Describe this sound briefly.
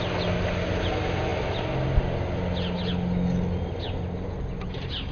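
Garden-scale model train running on its track, a steady low rumble with a faint motor hum, while birds chirp repeatedly in the background.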